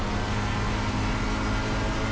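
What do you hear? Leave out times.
Spec Miata race car's four-cylinder engine running hard at racing speed, its pitch changing several times as the revs climb and drop through the gears. A steady rush of road and wind noise runs underneath.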